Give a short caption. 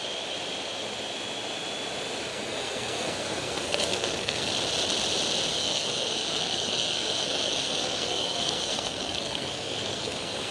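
Triumph Street Triple's 675 cc three-cylinder engine running at road speed, heard from a camera on the moving bike, mixed with a steady rush of wind noise.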